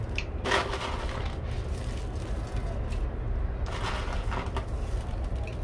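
Chopped leek being scattered by hand onto mashed cassava in a metal bowl: a few soft rustles and pats, the clearest about a second in and again near the four-second mark, over a steady low hum.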